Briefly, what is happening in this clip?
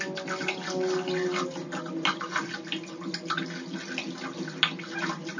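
Running water splashing into a basin as a toddler's hair is rinsed, with a steady rush and many small splashes.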